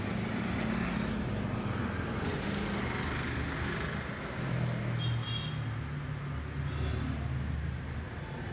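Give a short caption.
Motor vehicle engine noise, swelling and easing slowly.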